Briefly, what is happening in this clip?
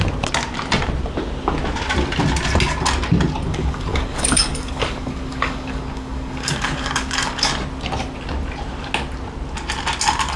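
Labrador/Boxer mix dog with its muzzle in a stainless steel bowl.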